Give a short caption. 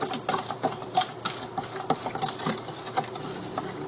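A utensil stirring sugar dissolved in hot water inside a plastic measuring jug: faint, quick, irregular scraping and clicking against the jug's sides.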